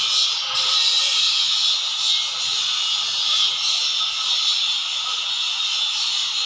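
A steady, high-pitched hiss or buzz with no distinct knocks or rhythm, dipping briefly about half a second in.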